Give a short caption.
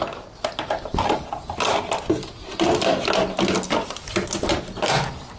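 A cover inside a washing machine being wiggled and pulled loose by hand: an irregular run of knocks, clicks and rattles as it works free of the tab that still holds it.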